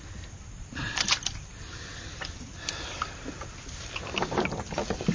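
Monofilament cast net with lead weights being handled on a plastic kayak deck: the mesh rustles and the weights clatter and knock against the hull, in a quick run of knocks near the end, over a steady low rumble.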